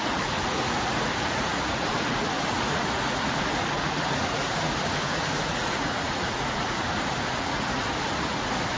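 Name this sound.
rain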